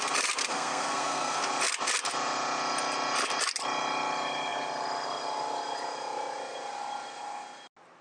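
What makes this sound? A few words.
impact wrench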